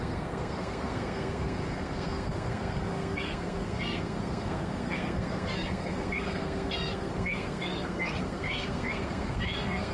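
Outdoor lakeside ambience with a steady low hum. From about three seconds in, a small bird gives short, arching chirps that come faster, about three a second by the end.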